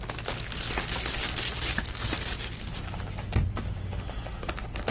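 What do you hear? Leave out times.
Foil wrappers of Bowman baseball card packs crinkling as packs are handled and torn open, with irregular clicks and rustles from cards and the box, over a faint steady low hum.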